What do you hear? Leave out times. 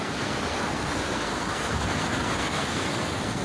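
Ocean surf breaking and washing up a sandy beach.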